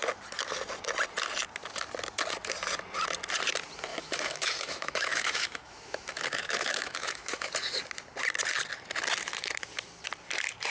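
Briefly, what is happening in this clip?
Victorinox scissors cutting through a thin plastic cup: a long run of crisp, repeated snips with the plastic crackling as it is cut.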